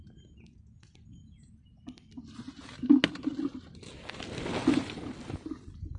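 Footsteps crunching and rustling through dry, dead lotus leaves and stalks on a dried riverbed, with irregular crackles, starting about two seconds in. Before that, only a few faint bird chirps.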